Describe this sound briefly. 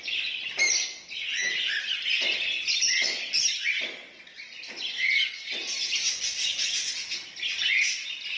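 A group of caged zebra finches calling: a dense, continuous chatter of short, high overlapping chirps, with a couple of light taps.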